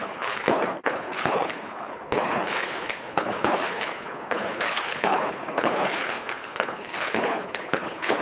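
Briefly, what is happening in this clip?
Black Cat Kaboom 49-shot roman candle cake firing.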